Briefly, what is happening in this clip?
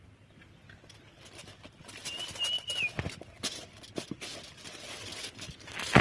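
Hands handling a marinated whole chicken on a banana leaf: leaf rustling and crinkling.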